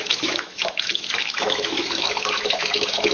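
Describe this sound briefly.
A steady stream of water pouring from a glass jar into a plastic tub.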